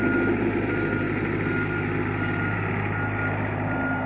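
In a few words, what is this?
excavator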